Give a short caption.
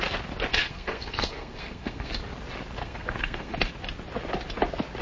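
Men and horses moving about: irregular footsteps, scuffs and small clicks.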